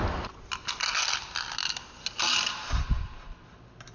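Small steel dowel pins clinking as they are handled from a tool-cabinet drawer, with a sharp knock at the start, a few short clinks, and a dull thump about three seconds in.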